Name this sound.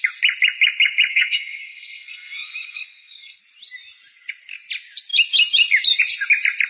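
bird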